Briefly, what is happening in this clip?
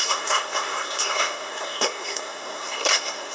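Lock pick scraping and clicking against the pins inside the keyway of a six-pin Master Lock padlock core while it is held under a tension wrench: faint scattered ticks and scratches.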